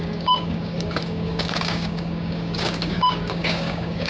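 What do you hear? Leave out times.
Shop checkout scanner beeping four short times as items are scanned, over crinkling plastic packaging and items being knocked down onto the counter.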